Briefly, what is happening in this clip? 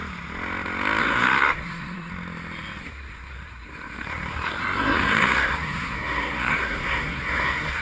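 Kawasaki KX250F motocross bike engine, revving up and falling off again and again as the rider accelerates, changes gear and shuts the throttle for turns, with wind noise on the microphone.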